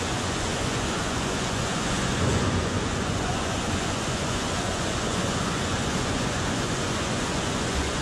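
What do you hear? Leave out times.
Water rushing around a raft as it slides down an enclosed raft water slide.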